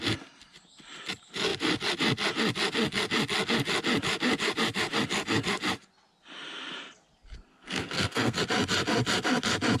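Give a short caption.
Handsaw cutting into a wooden pole in three runs of quick back-and-forth strokes, with short scrapes and knocks of wood between and after them.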